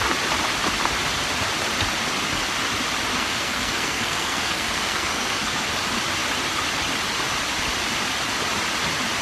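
Shallow forest stream rushing over low rock ledges, a steady even sound of running water.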